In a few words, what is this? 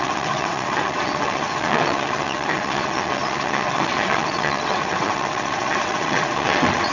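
garbage truck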